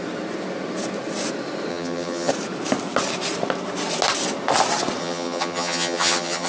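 A paper instruction booklet being handled and turned over by hand: scattered soft taps and paper rustles, with a longer rustle near the end.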